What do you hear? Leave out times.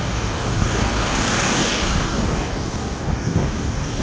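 Busy street traffic heard from a bicycle: motor engines running.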